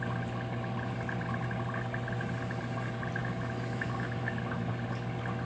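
Aquarium air line bubbling and fizzing in a small dip container over a steady low hum of aquarium equipment.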